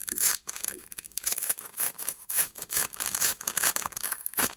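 A foil Pokémon Astral Radiance booster pack crinkling and tearing as fingers rip it open, in a quick run of sharp crackles.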